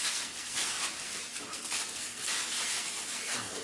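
Clear plastic parts bag crinkling and rustling as it is handled and opened by hand.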